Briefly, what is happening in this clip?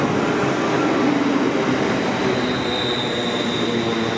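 Class 350 Desiro electric multiple unit running into the platform.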